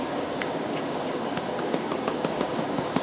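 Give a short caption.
Spice jar of ground cinnamon being shaken over bread in a foil pan: faint, irregular small ticks and taps over a steady background hiss.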